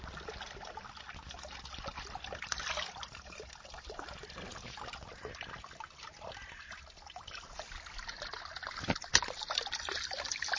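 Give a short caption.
Water from a coastal freshwater spring running and splashing over limestone rocks, a steady rushing with crackling splashes.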